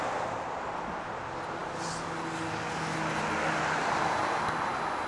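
Road traffic on the street: a steady rush of tyre and engine noise that swells to its loudest about three and a half seconds in, with a low engine hum beneath.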